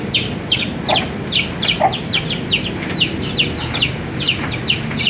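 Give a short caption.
Birds peeping continuously.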